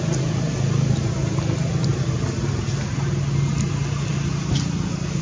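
Steady low rumbling background noise, with a few faint short high ticks.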